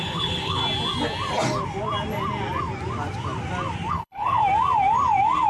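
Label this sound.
siren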